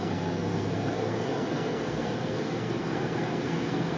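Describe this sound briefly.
Steady low mechanical drone, like a motor vehicle's engine running, holding an even pitch throughout.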